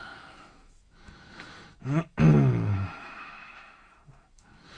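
A man's voiced sigh, falling in pitch, about two seconds in and lasting about a second, with faint breathing before it.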